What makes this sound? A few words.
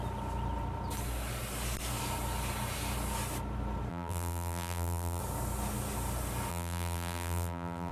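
airbrush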